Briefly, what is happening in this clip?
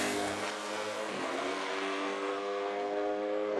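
Matech Ford GT GT1 race car's 5.5-litre Ford V8 at full throttle, its pitch climbing and dropping back at several quick upshifts.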